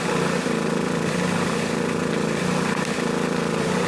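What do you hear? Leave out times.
Domestic cat purring steadily, the purr pulsing in a regular rhythm with her breaths in and out. She is a mother cat in labour, purring between the births of her kittens.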